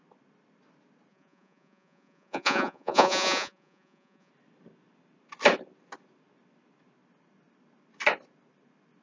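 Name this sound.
knife chopping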